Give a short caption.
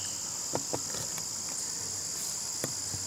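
A steady, shrill chorus of insects singing, such as crickets. Scattered faint clicks and a few short high chirps sound over it.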